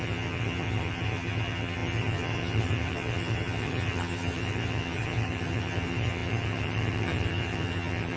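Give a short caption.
Steady low mechanical hum, like a small motor running, with batata vadas deep-frying in hot oil.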